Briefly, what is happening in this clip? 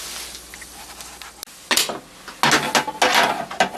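A faint low hum.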